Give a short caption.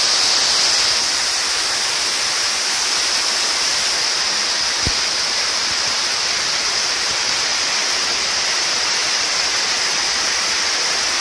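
Waterfall.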